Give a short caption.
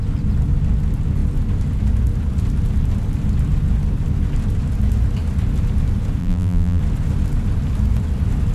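Sci-fi room ambience: a steady, deep rumble with a faint hiss above it, unchanging throughout.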